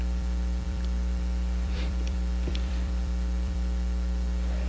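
Steady electrical mains hum on the microphone and sound-system line, with a few faint light ticks about two to three seconds in.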